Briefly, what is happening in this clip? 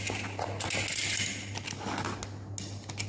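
Utility knife slitting packing tape on a cardboard box, with irregular scraping, tearing and rustling strokes and a few sharp clicks as the box is handled. A low steady hum runs underneath.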